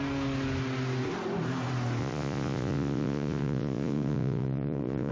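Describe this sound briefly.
Historic rally car engines, among them a Porsche 911, revving and accelerating through the gears in a run of short edited clips, the engine note changing abruptly at each cut.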